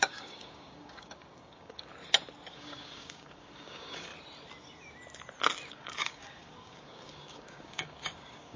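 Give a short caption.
A man eating: chewing and mouth sounds, with a few sharp clicks of a spoon against a plate.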